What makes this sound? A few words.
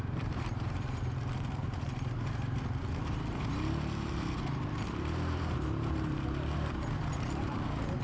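engine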